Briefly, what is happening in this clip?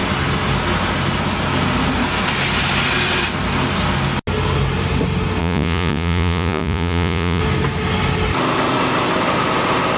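A vehicle engine idling steadily, with a few sharp metallic clicks.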